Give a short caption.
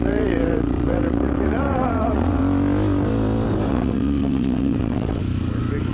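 Honda CRF250F dirt bike's single-cylinder four-stroke engine running hard on a dirt track, close to the handlebars. Its pitch rises and falls repeatedly as the rider throttles and shifts.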